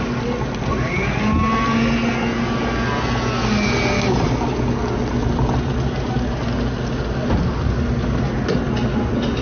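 Curtis hot-beverage dispenser pouring hot chocolate into a paper cup over a steady low hum. A sharp knock comes about a second in, and two lighter clicks come later.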